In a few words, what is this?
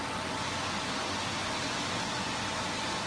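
tile cutting machine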